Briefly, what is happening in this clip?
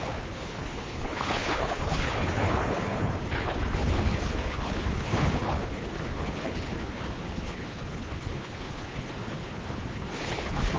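Thunderstorm at sea: a steady rush of heavy rain, wind and waves, broken by repeated sharp cracks and a couple of deep rolling rumbles of thunder.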